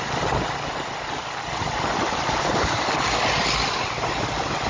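Wind rushing and buffeting over the microphone on a moving motorcycle, with low engine and road rumble underneath.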